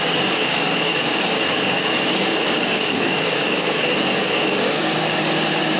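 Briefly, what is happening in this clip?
Small electric food chopper running, its blade grinding coriander, green chillies and garlic into a wet chutney paste.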